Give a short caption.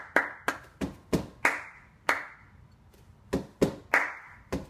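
Rhythmic hand clapping in a syncopated pattern, the top line of a body-percussion piece.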